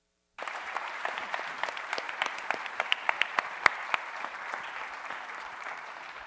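Audience applauding. The applause starts abruptly about half a second in, then thins and fades out near the end.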